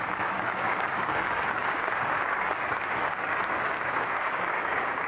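Audience applauding, breaking out at once and holding steady, easing slightly near the end.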